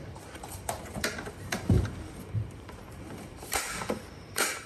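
Hard plastic parts of a vacuum's hard-floor nozzle clicking and knocking as a snap-on adapter is fitted and handled, with a duller knock about two seconds in and two sharp clicks near the end, the loudest.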